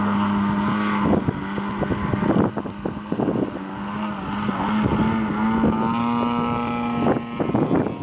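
Engine of an aerobatic radio-controlled model plane running at a steady high drone while the plane hangs nose-up on its propeller, the pitch shifting a little and rising briefly as it flies off, with wind buffeting the microphone.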